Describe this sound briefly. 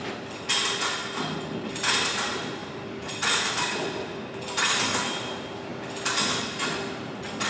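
The pleated fabric flotation screen of a Strv 103C tank being folded down.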